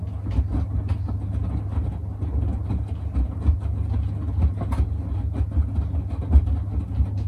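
Miele W4449 front-loading washing machine drum turning in the wash, wet laundry tumbling and water sloshing with irregular soft thumps over a steady motor hum. The tumbling stops and the drum comes to rest near the end.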